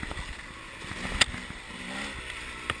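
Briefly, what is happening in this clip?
Two-stroke enduro motorcycle engine under riding load, its pitch rising and falling again and again with throttle and gear changes.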